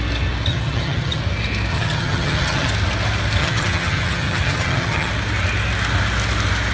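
Toy model train running on its track loop: a steady low rumble with faint, irregular clicking.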